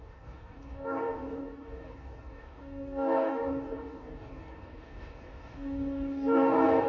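Diesel locomotive air horn sounding three blasts, each a chord of several notes. The first is short, the second longer, and the last is the longest and loudest, over the low rumble of the approaching train.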